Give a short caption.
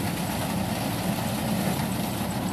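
Tractor engine and a tractor-mounted BCS reaper binder running steadily while cutting standing wheat and tying it into sheaves, with no break or change in pace. The binder has just had its pressure plate and pressure roller ground down and its spring tightened, and is now releasing the tied bundles.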